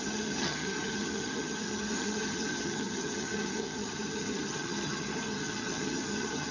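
Steam locomotive, BR Standard Class 9F 2-10-0 No. 92214, letting off steam while standing: a steady, loud rush of escaping steam with a steady tone running through it.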